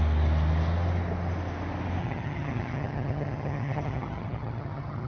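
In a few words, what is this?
traffic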